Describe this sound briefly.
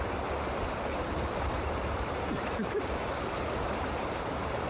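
Water running steadily over a small waterfall, an even rushing splash.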